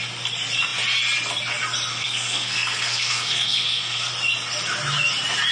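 Birds chirping and singing, many short overlapping calls, over a faint steady low hum.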